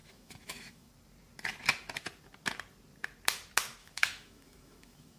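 Plastic back cover of a Lenovo P70 smartphone being pressed onto the phone: a quick run of sharp clicks as its clips snap into place, loudest in the middle.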